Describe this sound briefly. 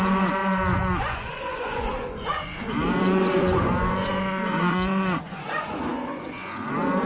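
Cattle mooing.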